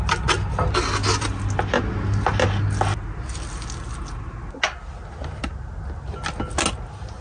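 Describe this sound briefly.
Kitchen handling sounds.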